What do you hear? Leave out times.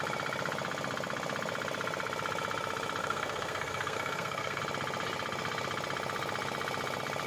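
Small fishing boat's engine running steadily under way, a fast, even pulsing drone that holds at one pace throughout.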